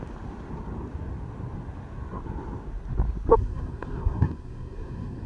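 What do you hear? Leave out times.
Sea water rushing and splashing around a surfboard, picked up close by a camera on the board.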